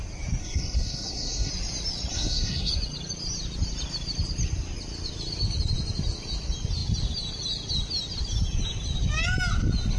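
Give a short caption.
Many small birds chirping in a continuous chorus over a low rumble on the microphone.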